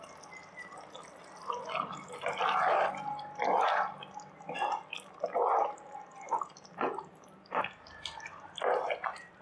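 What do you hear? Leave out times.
Spicy fish curry bubbling and plopping as it simmers in the pan, over a steady faint hiss.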